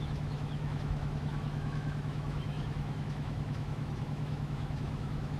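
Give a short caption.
Steady low mechanical hum, even in level and pitch throughout.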